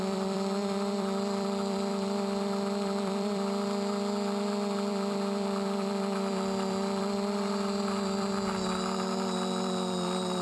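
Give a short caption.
A DJI F450 quadcopter's four brushless motors and propellers whining steadily in flight, heard close up from a camera mounted on the frame. The pitch wavers slightly up and down as the motors change speed.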